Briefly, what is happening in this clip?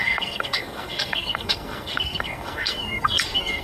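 Wild birds chirping and singing, many short high calls overlapping.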